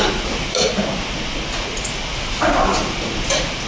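Short wooden clicks and knocks of blitz chess play: chess pieces set down on a wooden board and the chess clock's buttons pressed. There are about four separate strikes, the sharpest under a second in.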